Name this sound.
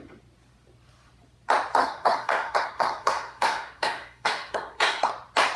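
hand slaps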